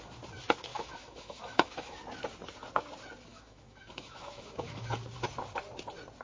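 Raw banana slices being tossed by hand with spice powders and flour in a plastic bowl: irregular soft rustling, with sharp clicks as the slices knock against each other and the bowl.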